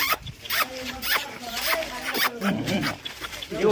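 Dry leaf litter crackling and rustling in a quick series of short scrapes as a rope-tethered dog shifts about on it.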